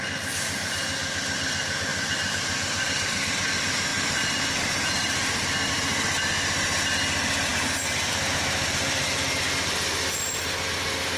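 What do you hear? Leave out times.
Amtrak passenger train led by a GE Genesis diesel locomotive approaching and passing.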